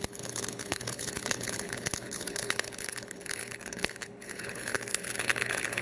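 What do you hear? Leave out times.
Stick (arc) welding: the electrode arc crackles and sputters steadily, with sharp pops.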